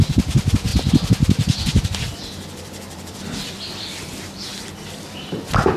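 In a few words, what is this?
head massage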